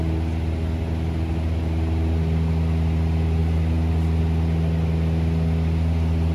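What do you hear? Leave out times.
Cessna 172's piston engine and propeller running steadily at climb power just after takeoff, a constant low drone heard inside the cabin, with only slight swells in loudness.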